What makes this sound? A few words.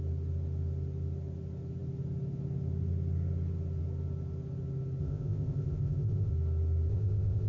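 hum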